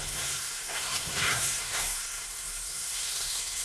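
Shaved steak, onions and melted cheese sizzling in a cast-iron skillet, with a steady hiss. A metal spatula scrapes across the pan several times as the filling is worked loose and lifted out.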